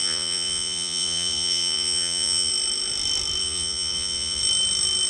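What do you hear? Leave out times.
Level-crossing warning signal ringing steadily and without a break.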